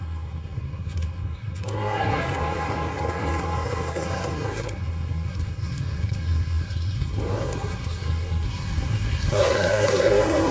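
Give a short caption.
Freight locomotive horn sounding six blasts, long and short, the last four in the long-long-short-long grade-crossing pattern, over the low rumble of the approaching train that grows louder. The final long blast drops in pitch as the locomotive passes.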